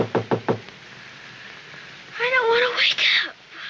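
A quick run of about six sharp knocks in the first second, then a little over two seconds in a child's drawn-out groan as she stirs from sleep.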